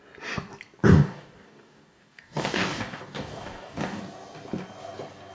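A short throat clearing about a second in. Then, about two and a half seconds in, a Canon iP90 inkjet printer's mechanism starts up and runs steadily with a hum of several tones, the printer working through a print-head cleaning cycle.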